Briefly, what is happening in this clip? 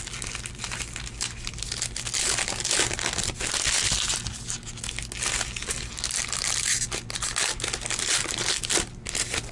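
Foil wrapper of a trading-card pack being torn open and crumpled by hand, in irregular bursts of crinkling.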